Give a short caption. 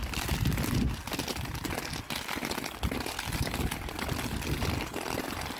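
Inline skate wheels rolling over a paved path.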